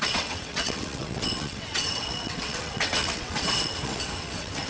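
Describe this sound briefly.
Passenger train coach running on the rails, heard from an open window: a steady rumble with sharp clacks as the wheels cross rail joints.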